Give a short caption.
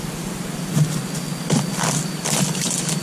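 Dry oil palm fronds rustling and crackling in short bursts as they are grabbed and pulled by hand.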